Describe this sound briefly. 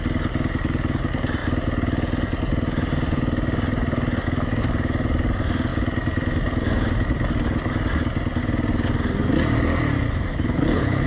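Dirt bike engine running under the rider on a trail ride, its revs rising and falling several times as the throttle is worked.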